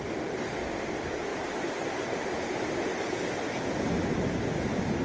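Steady wash of surf along a rocky shore mixed with wind on the microphone, an even noise with no distinct events.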